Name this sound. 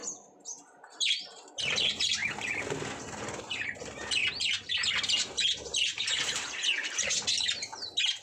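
budgerigar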